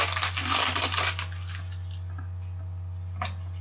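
Hockey trading cards being handled and sorted by hand: a crinkling, rustling noise for about the first second and a half, then a couple of light taps. A steady low hum runs underneath.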